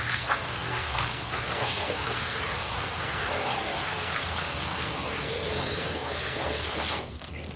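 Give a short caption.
A jet of water spraying and splashing onto a soaked carpet rug, rinsing the shampoo foam off it.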